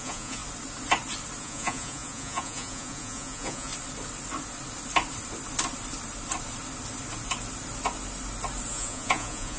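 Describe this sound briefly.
Kitchen knife chopping green peppers on a wooden cutting board.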